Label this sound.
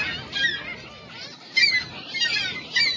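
goose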